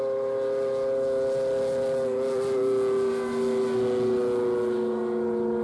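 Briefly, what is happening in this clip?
Steam locomotive USSC 148's Powell three-chime whistle blowing the grade-crossing signal, long, long, short, long, as the train comes on at speed. Each blast is a steady chord that sags slightly in pitch as it ends. During the last long blast the clatter of the passing train swells up.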